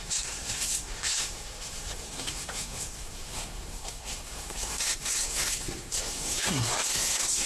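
Irregular rustling and scraping of a snake hook being worked down behind stacked cardboard tile boxes against a wall to pull out a spectacled cobra, growing busier after about five seconds.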